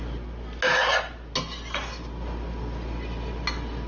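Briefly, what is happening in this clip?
Serving spoon scraping and knocking against a stainless steel cooking pot while food is dished out onto a plate.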